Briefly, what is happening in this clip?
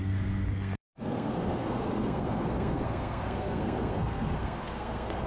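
A vehicle's steady engine drone with road noise.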